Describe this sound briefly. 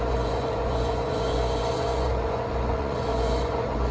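Heavy tow truck's diesel engine running steadily.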